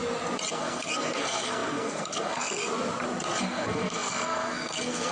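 Cutlery scraping and clinking against a plate while eating, in short irregular clicks over a faint steady hum.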